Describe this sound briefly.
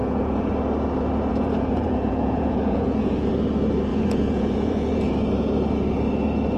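Fire ladder truck's engine running steadily, driving the aerial ladder as it swings and moves, heard from the platform at the ladder's tip.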